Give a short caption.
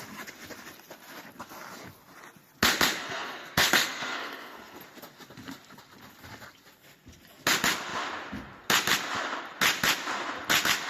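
Pistol-caliber carbine firing about ten shots, singly and in quick pairs.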